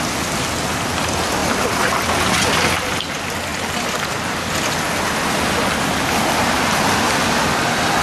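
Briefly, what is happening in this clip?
Strong storm wind rushing over the microphone, mixed with the tyre and engine noise of cars driving past on a city street.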